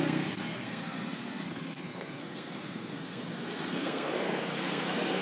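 Insects trilling steadily at a high pitch, with a few faint ticks.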